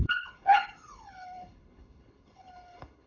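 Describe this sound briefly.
A puppy whining.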